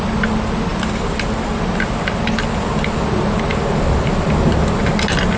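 Scattered light clicks and taps of fingers handling a plastic Plarail toy train car, with a small cluster of clicks near the end, over a steady low hum.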